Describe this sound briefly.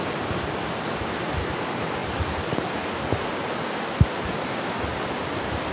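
Steady rushing of a muddy, flash-flooded mountain river churning over rocks.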